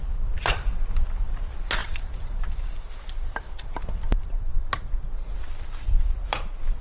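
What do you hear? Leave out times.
Hatchet blows splitting firewood into kindling.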